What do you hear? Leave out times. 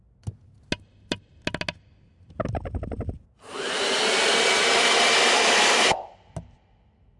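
Pencil and eraser working on paper: scattered light taps and a quick run of rubbing strokes.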